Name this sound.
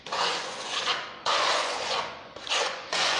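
putty knife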